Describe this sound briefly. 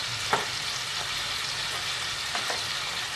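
Chopped onions, garlic and scotch bonnet pepper sizzling in melted butter and soy sauce in a frying pan while being stirred with a silicone spoon.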